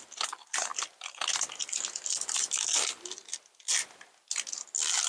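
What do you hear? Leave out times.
Foil Pokémon booster pack wrapper crinkling and tearing as it is opened by hand, in a run of rustling bursts.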